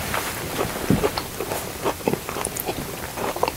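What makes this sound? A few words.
chewing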